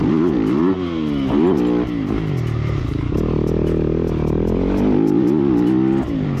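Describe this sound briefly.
Yamaha motocross bike's engine heard from the rider's position, revving up and falling off again and again as the throttle is worked.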